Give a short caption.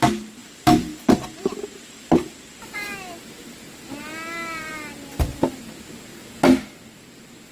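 Chopping strikes on wood, about eight single blows at uneven spacing.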